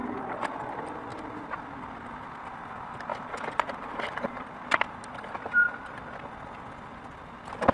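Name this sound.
screws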